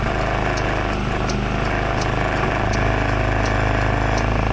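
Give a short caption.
Scooter engine idling steadily while stopped.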